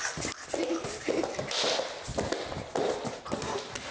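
Scuffling close to the microphone: a quick, irregular run of taps and thumps, with short bits of voice and a brief hiss about two seconds in.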